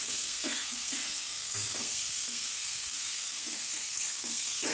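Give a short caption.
Hot oil in a steel kadai sizzling loudly the moment masala-marinated ban fish is tipped in, with a metal spatula scraping and stirring now and then.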